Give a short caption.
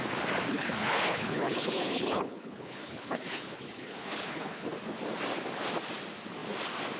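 Wind buffeting the microphone over water rushing along the hull of a sailboat under way, a steady noise that surges and eases.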